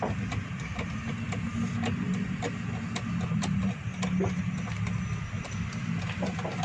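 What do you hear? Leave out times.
Scattered light clicks and taps of a hand tool working the bolts and trim of a Jeep Wrangler's dashboard, over a low steady hum.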